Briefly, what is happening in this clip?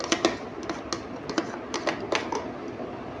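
Soaked chana dal (split chickpeas) tipped from a plastic tub into a metal pressure cooker and scraped out with a plastic spoon: a run of quick clicks and rattles.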